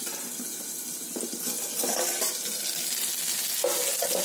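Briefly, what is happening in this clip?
Brinjal pieces frying in a covered kadai, a soft steady sizzle.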